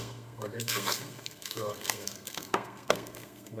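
A small cardboard box being handled, with sharp knocks or taps against it: one at the start and two close together near the end.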